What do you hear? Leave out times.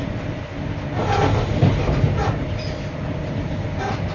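Passenger train running, heard from inside the carriage: a steady low rumble of wheels on rails, with sharp knocks and clicks from the track.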